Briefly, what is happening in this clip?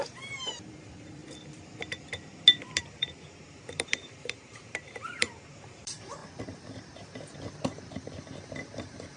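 Scattered light metallic clinks and taps of small four-stroke engine parts being handled and fitted, as the cam gear is set into the aluminium crankcase.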